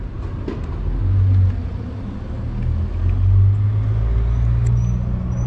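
Low steady hum of a motor vehicle engine running nearby, swelling about a second in and staying. Faint scattered clicks of a cat crunching dry kibble sit under it.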